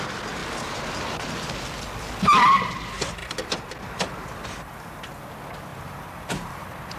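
Car engine running, with one short, loud squeal about two and a half seconds in, followed by a few scattered clicks and knocks.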